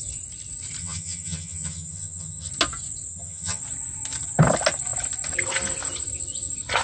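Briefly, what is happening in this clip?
Handling of a wet bamboo fish trap on a wooden boat: scattered knocks and thumps.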